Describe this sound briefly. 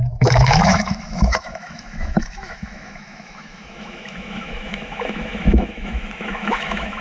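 River water splashing and sloshing right at the microphone of a waterproof action camera held at the surface, with many sharp splashes.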